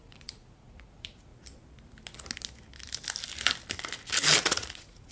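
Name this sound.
card pack wrapper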